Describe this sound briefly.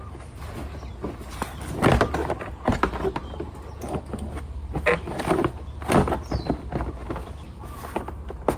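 Plastic body panels of a Genuine Hooligan 170cc scooter being fitted by hand: scattered clicks, taps and knocks of hard plastic pressed and snapped against the frame and against each other.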